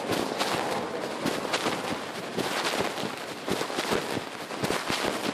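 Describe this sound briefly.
Pocket fabric rubbing and scraping over a phone's microphone as its owner walks: a loud, constant rustle broken by irregular crackles and knocks.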